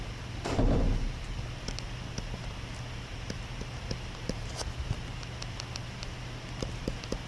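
Pen stylus tapping and sliding on a tablet screen as an equation is handwritten: a scatter of small sharp ticks over a steady low electrical hum, with a brief louder thump about half a second in.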